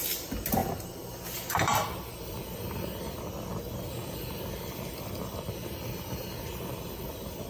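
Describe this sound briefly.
Lit gas stove burner giving a low, steady hiss, with a few knocks of a frying pan against the cast-iron grate as it is moved.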